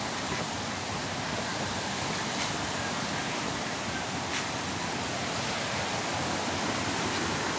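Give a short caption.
River rapids and small cascades rushing over rock ledges: a steady, even rush of water.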